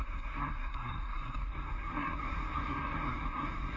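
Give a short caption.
Steady, loud rush of wind on the microphone of an action camera on a road bike descending at speed, mixed with the hum of the tyres on asphalt.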